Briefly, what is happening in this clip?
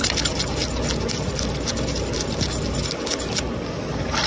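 Cutlass blade scraping a fish on a rock at the stream's edge: irregular sharp scrapes and taps, over the steady wash of shallow running water with light splashing.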